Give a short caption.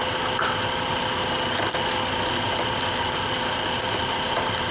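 A few faint, light clicks and taps of metal parts being handled as a VANOS solenoid is fitted back onto the engine by hand, over a faint steady hum.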